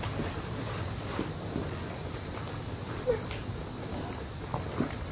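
Steady high-pitched insect chorus, with a few soft, scattered knocks of a horse's hooves stepping on paving.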